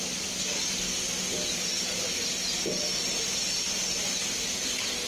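Steady background hiss with a low, even hum, and a few faint clicks near the end.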